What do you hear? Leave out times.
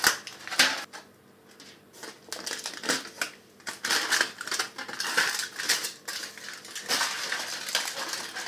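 Metal springform cake pan being unlatched and handled with kitchen utensils: scattered sharp metallic clinks and knocks.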